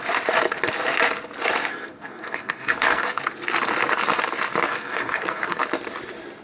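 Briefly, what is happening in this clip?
Plastic corned beef packaging crinkling and crackling as hands work at it with a knife too dull to cut it easily.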